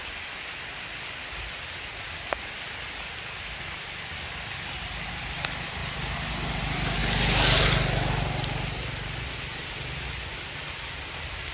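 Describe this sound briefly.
Steady hiss of rain with occasional single drip taps.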